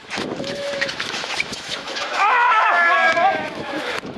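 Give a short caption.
Players shouting to each other during a pickup basketball game on an outdoor concrete court, with running footsteps and short knocks on the concrete.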